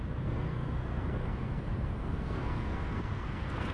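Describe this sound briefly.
City street traffic with a steady low rumble.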